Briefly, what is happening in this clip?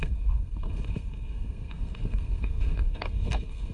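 Mountain bike descending a dirt forest trail, heard from a handlebar-mounted camera: wind buffets the microphone with a steady low rumble, and the bike clicks and rattles over the bumps.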